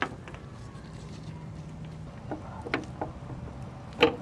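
Sharp metal clicks and knocks, about six in all and the loudest about four seconds in, as the gears and parts inside an MGB's Salisbury differential carrier are handled by hand. A low steady hum runs under them.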